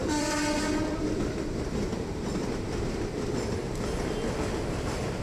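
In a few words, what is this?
train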